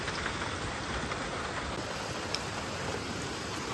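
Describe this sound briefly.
Steady rain falling.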